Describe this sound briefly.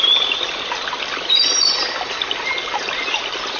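Steady rush of a waterfall pouring into a pool.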